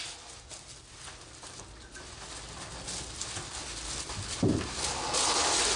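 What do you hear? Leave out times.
Plastic rustling and crinkling as a trash bag and plastic wrap are handled around a fuel tank's filler neck.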